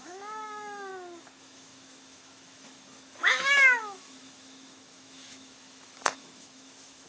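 Domestic cats yowling at each other in a standoff: two drawn-out calls that rise and then fall in pitch, the second, about three and a half seconds in, louder. A sharp click comes near the end, over a faint steady hum.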